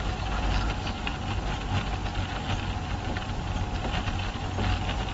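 Rain pattering on a car windscreen as a scatter of small taps, heard inside the cabin over the steady low hum of the moving car's engine and tyres.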